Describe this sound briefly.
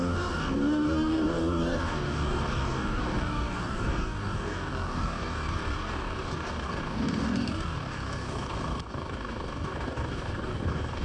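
Enduro motorcycle engine running as the bike is ridden.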